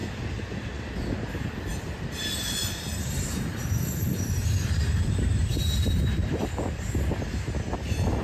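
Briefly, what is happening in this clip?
Norfolk Southern double-stack intermodal train rolling past: a steady low rumble of the railcars, with short high-pitched wheel squeals coming and going throughout.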